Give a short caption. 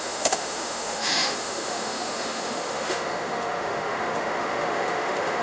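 Inside a Karosa B731 city bus: a short steady beep and a long hiss of compressed air, broken by a click and a brief louder burst.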